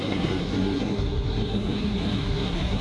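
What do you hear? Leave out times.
Hamburg S-Bahn class 472/473 electric multiple unit running into a station: steady wheel-on-rail rumble.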